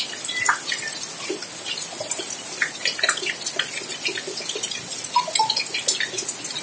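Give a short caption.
Steady rain falling, with a dense, irregular run of close drips ticking over the hiss of the downpour.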